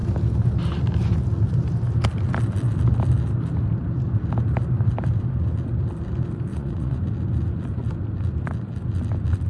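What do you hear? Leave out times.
Road and engine noise heard inside a moving car.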